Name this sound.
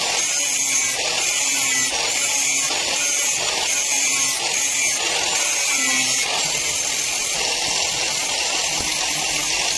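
angle grinder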